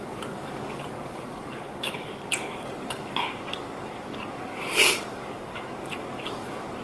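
Close-miked mouth sounds of a person chewing food with closed lips: a few soft clicks and smacks and one louder brief noise about four and a half seconds in, over a steady hiss.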